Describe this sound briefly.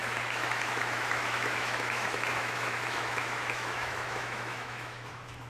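Audience applauding in a gym.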